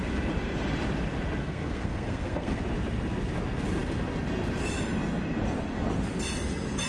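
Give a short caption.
Freight cars (covered hoppers and gondolas) rolling past, their steel wheels clicking over the rail joints in a steady loud rumble.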